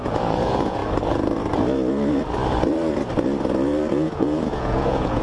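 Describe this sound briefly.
Two-stroke dirt bike engine being ridden on a rough trail, its pitch rising and falling again and again as the throttle is blipped on and off.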